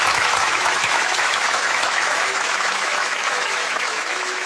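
Audience applauding, dense and steady, easing off a little towards the end.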